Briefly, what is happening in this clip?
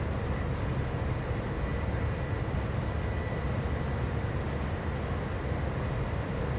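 Steady machinery drone of a ship's engine room, engines running continuously at sea, with a faint steady high tone over it.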